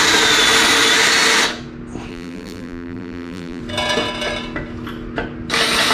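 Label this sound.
cordless drill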